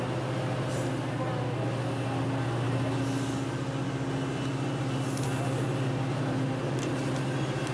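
Coaster's MPI F40PHM2-C diesel locomotive running as it pulls away from the platform, a steady low engine drone.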